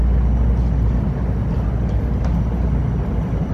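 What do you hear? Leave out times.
A Bombardier 5000-series CTA 'L' car standing at the platform with a steady low hum.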